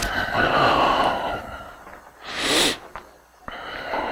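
A person's drawn-out vocal sound, falling in pitch, followed by a short sharp breath about two and a half seconds in.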